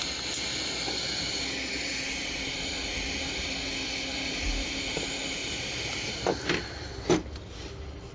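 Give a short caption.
Heat gun blowing hot air in a steady hiss while shrinking heat-shrink tubing over a cable.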